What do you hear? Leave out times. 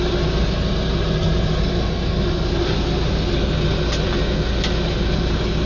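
Hyundai Porter II's diesel engine idling steadily, heard from inside the cab.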